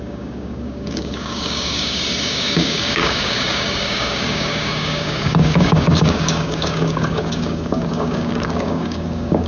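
Vanilla extract poured into hot, just-boiled butter sauce sizzles and hisses for a few seconds, starting about half a second in. A wooden spoon then knocks quickly several times against the metal pot and stirs the thick sauce.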